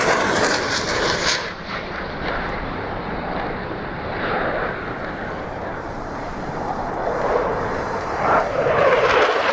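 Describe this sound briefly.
Jet noise from a twin-engine F-15 fighter flying low and fast past the hillside.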